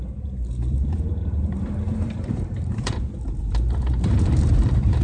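Volvo car's engine running as heard inside the cabin, a steady low drone whose note climbs a little and gets louder in the last couple of seconds. A single sharp click about three seconds in.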